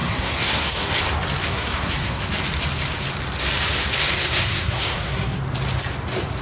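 Clear plastic packaging bag crinkling and rustling as a new spinning reel is handled and unwrapped from its cardboard box, in uneven crackly spurts, strongest around a second in, near the middle, and about six seconds in.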